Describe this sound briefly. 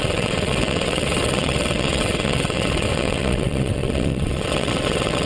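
120cc paramotor engine running steadily in powered flight, with a few brief dips in its upper tones.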